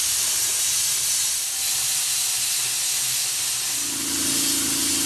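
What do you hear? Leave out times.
Hypertherm Powermax 30 XP plasma cutter cutting steel: a loud, steady hiss of the air-driven arc.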